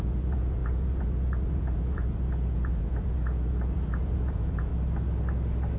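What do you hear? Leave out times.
Scania R450's 13-litre straight-six diesel running under way, heard from inside the cab.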